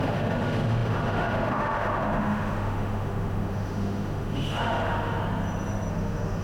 porto, maus habitos - garage 3rd floor
garage 3rd floor haus habitos, sounds and echos from the futureplaces festival
14 October, 18:00